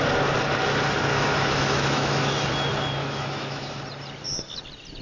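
A tractor pulling a rear-mounted mower across grass, running steadily with a constant engine hum and then fading away over the second half. Near the end a few short, high bird chirps come in.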